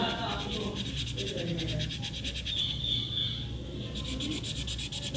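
Colored pencil scratching on paper in quick, even back-and-forth shading strokes, with a short break near the middle.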